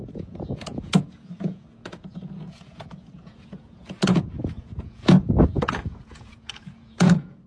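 A string of knocks and thuds from hands handling a car's plastic coolant expansion tank in the engine bay, over a faint steady hum. The heaviest knocks fall around the middle and again near the end.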